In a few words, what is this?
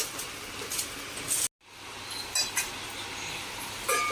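clinking items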